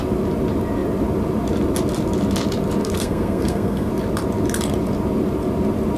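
A cat eating dry food from a plastic bowl, crunching it in a string of short sharp bites that stop about four and a half seconds in.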